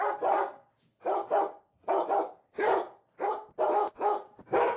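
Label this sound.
dog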